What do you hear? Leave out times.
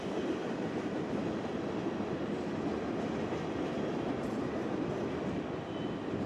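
A freight train's cars rolling past on a curve, steady wheel-on-rail rumble and clatter, with a few brief high wheel squeals.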